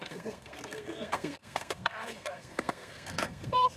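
Skateboards clacking and knocking in a string of sharp hits, mixed with the voices of a group of young people, and a short pitched call near the end.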